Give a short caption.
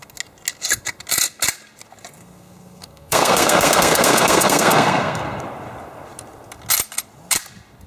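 Shotgun shells being thumbed one after another through the loading gate into the magazine tube of a Remington 1100 semi-auto shotgun: a run of sharp metallic clicks and clacks with handling knocks.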